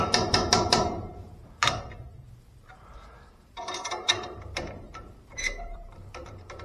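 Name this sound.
hand tool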